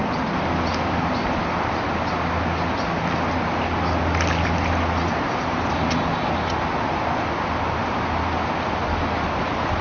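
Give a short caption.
Outdoor ambience: a steady low hum that fades in and out.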